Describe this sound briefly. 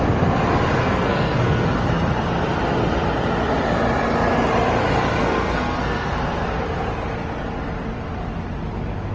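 Car driving on a road.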